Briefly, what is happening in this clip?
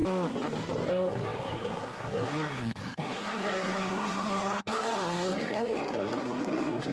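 Rally car engines.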